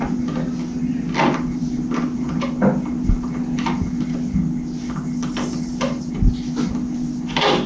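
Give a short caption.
Scattered light clicks and scrapes of small metal tap parts being handled and screwed by hand into a wall tap fitting, with a faint steady hum underneath.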